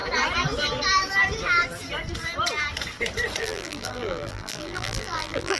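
Indistinct voices of people talking and calling out, with no clear words.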